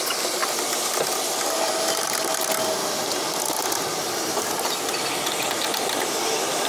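Hand screwdriver driving screws into a plastic grille bracket: runs of fast, light clicks, busiest about one and a half seconds in and again around three and a half seconds in.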